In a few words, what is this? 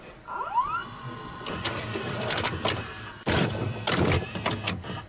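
mechanism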